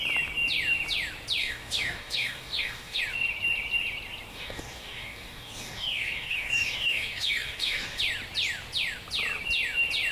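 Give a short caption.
Birds calling in a continuous chorus.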